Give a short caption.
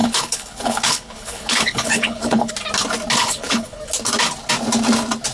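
Broken bricks and rubble handled into a flexible rubber builder's tub.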